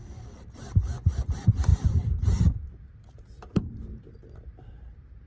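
Cordless drill driving a bolt with a socket bit, tightening the clamp that holds a choke cable on a lawn mower engine. It runs for about three seconds with a string of uneven knocks in the second half, and a single sharp click follows about a second later.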